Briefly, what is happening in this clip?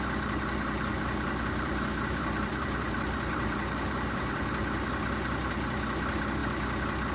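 An engine running steadily at idle, a constant hum that holds one pitch.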